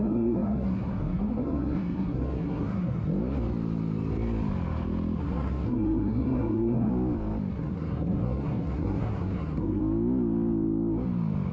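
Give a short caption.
Motocross dirt bike engine revving hard and falling off over and over.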